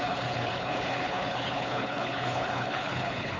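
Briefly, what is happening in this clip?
Light dump truck's diesel engine running while the bed tips and a load of soil slides out.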